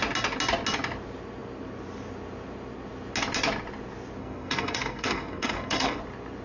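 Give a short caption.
Rubber spatula knocking and scraping against a stainless steel saucepan as peanut butter is scraped off into it. The clicks come in quick clusters.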